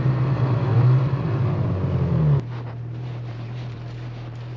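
Snowmobile engine running on the trail, a loud steady drone that drops off sharply about two and a half seconds in. A quieter, steady engine hum with faint crunches follows.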